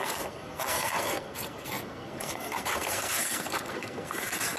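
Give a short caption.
A WPL C24 1/16-scale RC crawler's small electric motor and gear drive whining, its pitch rising and falling as the truck crawls.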